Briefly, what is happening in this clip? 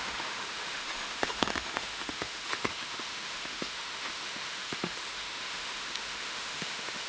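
Heavy rain falling steadily, a dense even hiss, heard from under an umbrella.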